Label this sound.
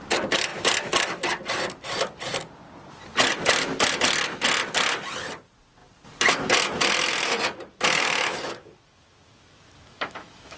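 impact driver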